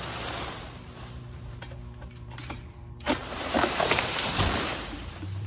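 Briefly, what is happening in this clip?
A long-pole oil palm harvesting sickle rasps and saws at a palm frond with sharp clicks, and the fronds rustle, in two spells.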